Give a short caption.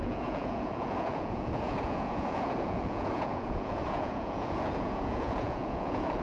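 Diesel-hauled container freight train.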